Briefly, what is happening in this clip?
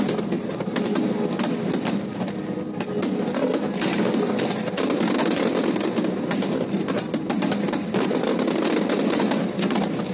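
Aerial fireworks display: a dense, unbroken run of crackling and bangs from many shells bursting at once.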